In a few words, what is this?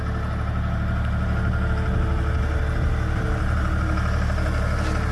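skid steer loader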